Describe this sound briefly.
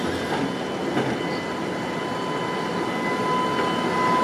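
Alstom Citadis Compact tram passing close on its rails.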